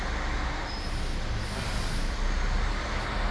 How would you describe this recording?
The regional bus terminal on a spring Saturday morning. Binaural mics / Tascam DR40